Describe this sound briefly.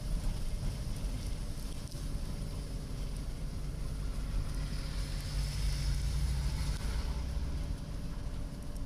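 Inside a Toyota Coaster minibus on the move: steady engine rumble and tyre road noise with a faint steady whine.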